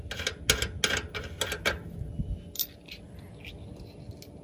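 Brass service-valve fittings on a mini-split condenser handled, giving about ten sharp metallic clicks and taps in the first two seconds, then a few fainter ticks.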